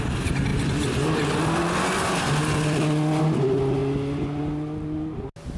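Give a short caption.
Rally cars passing one after another at stage speed on a gravel road, in four short edited passes. Each engine revs hard and steps up and down through the gears, with a hiss of tyres on gravel, growing loud and fading as the car goes by.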